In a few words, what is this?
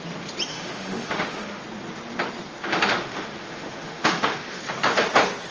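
roller door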